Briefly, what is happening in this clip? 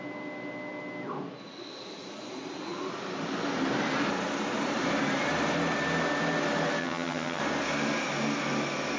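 Emcoturn 120 CNC lathe running: after a steady electrical whine.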